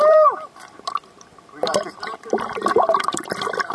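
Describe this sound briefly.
Seawater splashing and gurgling around a camera bobbing half-submerged at the surface, in uneven bursts.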